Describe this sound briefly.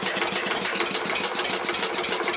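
Cast-iron Briggs & Stratton single-cylinder engine being cranked by its starter-generator, choked and primed, turning over with a fast, even chugging over the starter's steady hum, without firing.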